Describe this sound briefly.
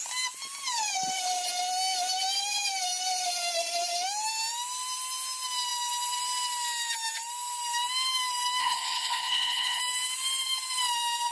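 Hand-held rotary tool with a sanding drum whining at high speed as it sands a brass bill-hook handle.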